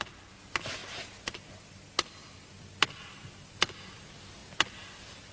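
Footsteps of hard-soled shoes climbing stairs: about eight sharp clicks, one step every second or less, at a slightly uneven pace.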